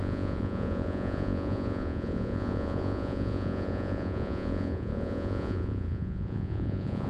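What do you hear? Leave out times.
The engine of an off-road race machine, ridden hard over rough trail and heard close up. It revs up and down continuously.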